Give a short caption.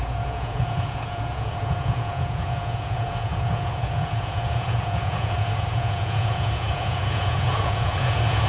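Izuhakone Railway 3000 series electric train passing.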